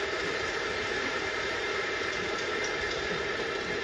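Low, steady, even background noise of a televised ballpark's crowd ambience, heard through a TV speaker.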